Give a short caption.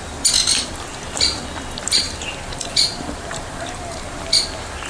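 Wet eating sounds of rice-and-lentil khichuri eaten by hand: scattered lip smacks and chewing clicks, about seven in all, over a low steady background.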